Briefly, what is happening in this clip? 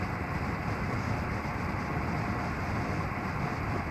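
Steady wind noise on a bike-mounted camera's microphone at descending speed, mixed with the hum of road-bike tyres on asphalt.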